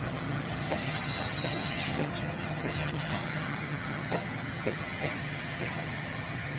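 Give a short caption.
Pakistan Railways passenger train rolling along a station platform.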